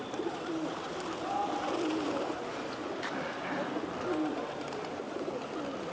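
A large flock of feral pigeons cooing, many low calls overlapping, with a couple of sharp clicks.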